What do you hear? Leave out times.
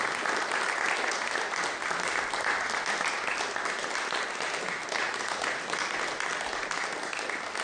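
Concert audience applauding, many hands clapping steadily.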